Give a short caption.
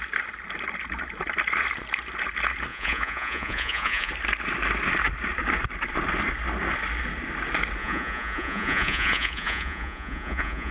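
Seawater splashing and sloshing around a surfboard as the surfer paddles with his arms, water slapping the camera on the board's nose, with a steady low rumble of wind on the microphone.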